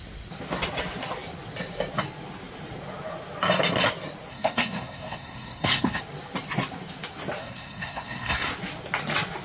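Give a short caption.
Insects chirping steadily in a high, fast-pulsing trill, with scattered sharp knocks and clicks.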